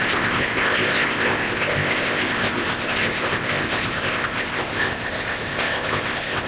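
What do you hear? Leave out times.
Steady rain falling on the treehouse roof and the forest leaves: a dense hiss made of countless small drop hits.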